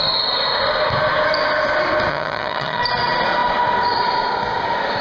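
A basketball being dribbled on a gym floor, a few thuds over a steady din of background noise that carries through the hall.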